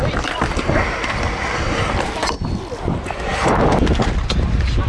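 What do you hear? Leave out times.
Stunt scooter wheels rolling over concrete, a continuous rumble broken by many sharp clacks and knocks from landings and the scooter's deck and bars.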